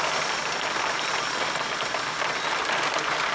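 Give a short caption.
Rain hissing steadily, with scattered drop ticks, while a taxiing Boeing 777's jet engines hum underneath.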